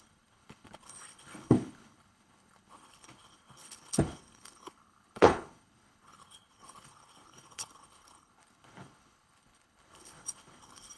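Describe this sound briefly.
Electric doorbell ringing in long, repeated bursts, with several loud, sudden thumps between the rings.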